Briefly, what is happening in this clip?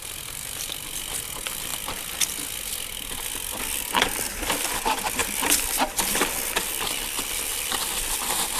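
Mountain bike ridden uphill on a dirt singletrack, heard from the bike: a steady crunch of tyres over dirt and stones with frequent clicks and rattles from the bike, over a constant low rumble on the microphone.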